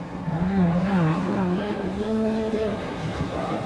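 Jet ski engines running with a wavering pitch that rises and falls repeatedly, with gulls calling above them.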